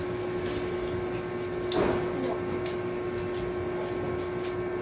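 Steady mechanical room hum on one pitch, with a few small clicks and a short louder sound about two seconds in from two people drinking, one from a plastic soda bottle and one from a glass.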